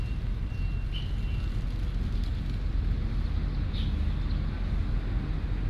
空軍十五村, Hsinchu City - Clap and birds sound
in the park, Birds sound, Clap sound, Formerly from the Chinese army moved to Taiwans residence, Binaural recordings, Sony PCM D100+ Soundman OKM II